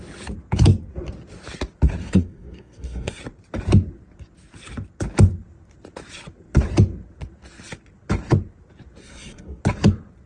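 Pokémon trading cards being flipped one at a time off a hand-held stack, each card snapping and sliding against the next in a sharp click, about a dozen clicks at uneven intervals with soft rubbing between.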